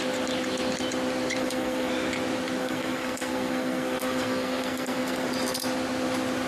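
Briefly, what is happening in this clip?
Scattered light metallic clicks and taps of small turbocharger rebuild parts being handled and fitted onto the shaft by hand.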